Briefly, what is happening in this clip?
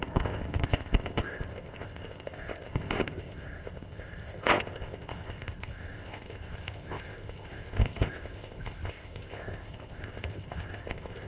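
Bicycle ridden over a rough, leaf-covered dirt trail: steady rolling noise from the tyres, with frequent irregular knocks and rattles as the bike hits bumps.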